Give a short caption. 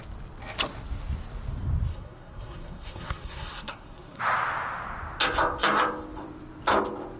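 A tow strap being handled and hooked up by hand.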